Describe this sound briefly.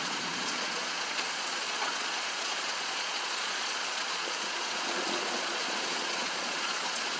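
Heavy rain falling steadily: an even, continuous hiss of a downpour with no breaks.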